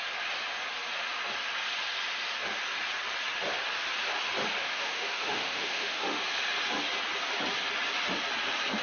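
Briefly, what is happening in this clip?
GWR King class 4-6-0 steam locomotive hissing steam as it moves slowly, with steam jetting from its open cylinder drain cocks.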